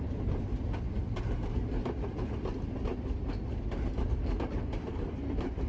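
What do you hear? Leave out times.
Sri Lanka Railways diesel-hauled passenger train passing close by on the upcountry line.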